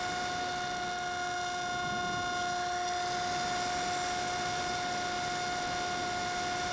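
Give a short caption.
FPV multirotor drone's brushless motors and propellers, heard from on board.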